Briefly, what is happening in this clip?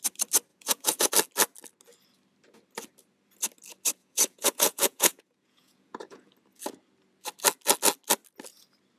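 Cordless Makita impact driver driving heavy-duty exterior Torx screws through a spigot's mounting flange into the wall, run in several short bursts of rapid hammering clicks with pauses between, as the screws are snugged down tight.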